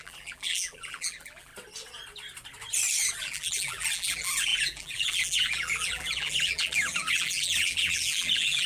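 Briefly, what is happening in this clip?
A flock of caged budgerigars chattering, a dense run of quick high chirps and squawks.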